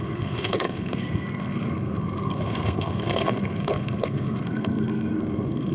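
A cleaver knocking on a wooden cutting board as garlic cloves are trimmed and peeled: a few scattered knocks, the two sharpest about four seconds in, with light crackling of the garlic skins between.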